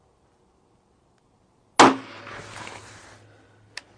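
A single shot from an HK VP9 9mm pistol about two seconds in, firing a light, fast 70-grain load at about 1,760 feet per second, with an echo that dies away over about a second. A light click comes just at the end.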